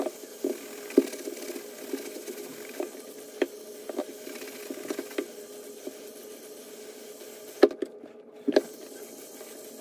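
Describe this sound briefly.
Tap water running into a ceramic bathroom sink and splashing over a slipper sole being rinsed.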